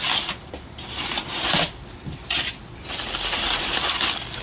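Crumpled kraft packing paper rustling and crinkling as a hand digs through it in a cardboard box, with a sharp click or knock a little under two seconds in, the loudest moment.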